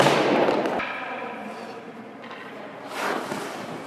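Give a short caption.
Hockey goalie skate blades scraping and pushing across the ice and pads dropping onto it during crease movement drills.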